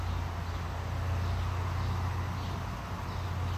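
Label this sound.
rumble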